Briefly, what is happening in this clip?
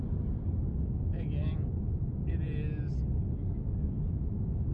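Steady, loud low rumble of road and engine noise inside a moving pickup truck's cab.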